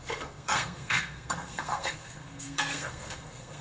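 A wooden spatula and kitchen utensils knocking against a wok and a steel bowl: a handful of short, sharp clicks spread across the few seconds.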